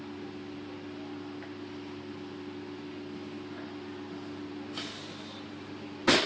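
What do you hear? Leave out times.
Steady low mechanical hum.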